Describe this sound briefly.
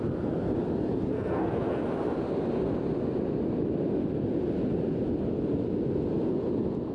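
Wind buffeting the microphone over ocean surf breaking and washing up the beach: a steady, loud rush.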